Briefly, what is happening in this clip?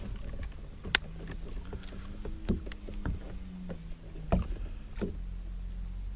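Steady low rumble of wind on the microphone under a faint low hum on a boat deck, with scattered sharp clicks and knocks as a largemouth bass is handled and weighed.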